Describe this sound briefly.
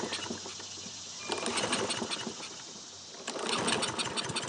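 Single-cylinder Kohler engine on a Toro Recycler lawn mower pull-started on starting fluid sprayed into the carburetor throat. After a sharp knock, it fires in two short bursts.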